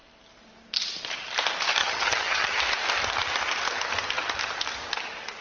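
Audience applauding in a hall. It breaks out suddenly about a second in, holds as dense clapping, and dies away near the end.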